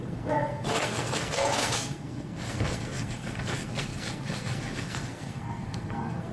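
A dog barks twice, about a half and one and a half seconds in, over the crinkling of a paper napkin being unfolded and held to the mouth.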